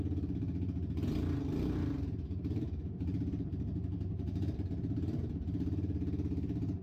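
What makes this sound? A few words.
ATV engine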